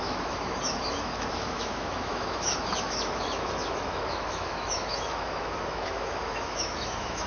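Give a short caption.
Outdoor ambience of small birds chirping: many short, high chirps scattered throughout over a steady background noise, with a thin, steady high tone running underneath.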